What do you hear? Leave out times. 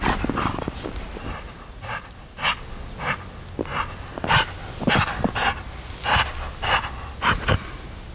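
A Samoyed making short, irregular sounds with its breath and voice as it plays in the snow.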